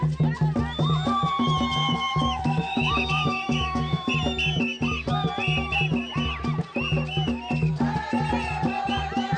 Freedom Square, Binga, Zimbabwe - Women's Day Celebration
recordings from the first public celebration of International Women’s Day at Binga’s urban centre convened by the Ministry of Women Affairs Zimbabwe